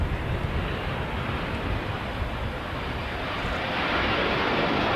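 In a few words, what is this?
jet aircraft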